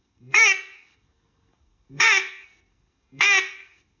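Duck call blown with the hand held at the front of the call, giving three single quacks about a second and a half apart, each short and dropping in pitch: the basic mallard hen quack, voiced into the call with the word "quit" and spaced out.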